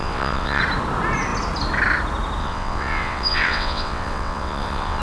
ratingen, frommeskothen, waldfriedhof 01
auf dem friedhofgelände mittags, krähen und andere vögel, gleichmässiges verkehrsschwellen der nahe liegenden autobahn 44, flugzeugüberflug
soundmap nrw
- social ambiences, topographic field recordings